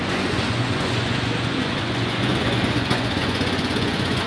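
Steady road traffic noise: the engines of slow-moving cars and a small flatbed truck running at low speed in a jam on a flooded street. A single short click sounds about three seconds in.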